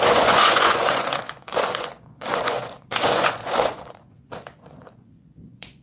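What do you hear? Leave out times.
Doms white dustless school chalk sticks crunching and crumbling under hands in a heap of chalk pieces.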